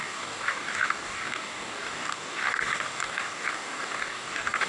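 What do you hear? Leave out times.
Rice weevil larvae gnawing inside soft wheat grains, heard through a high-sensitivity pickup: irregular clusters of tiny scraping clicks over a steady hiss.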